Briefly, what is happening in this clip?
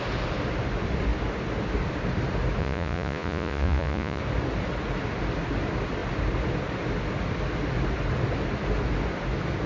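Steady rush of flowing stream water.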